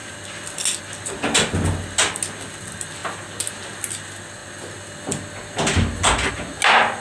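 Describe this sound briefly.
A small kitchen knife clicking and tapping on a plastic cutting board as garlic cloves are peeled and trimmed by hand: scattered short taps.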